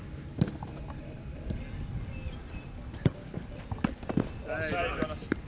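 Sharp thuds of a football being struck and caught: two loud ones about two and a half seconds apart, then a few lighter knocks near the end.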